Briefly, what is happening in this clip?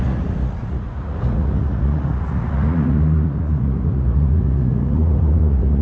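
Road traffic.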